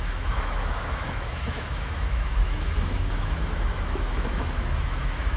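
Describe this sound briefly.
Large multi-jet fountain spraying and splashing, a steady rushing water noise that swells now and then, with wind rumbling on the microphone.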